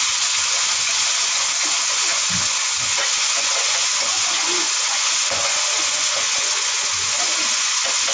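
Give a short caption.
Ground onion, garlic, ginger and red chilli paste sizzling in hot oil in a metal kadhai, with a perforated steel spatula scraping against the pan as it is stirred; the paste is being fried until the onion turns golden brown.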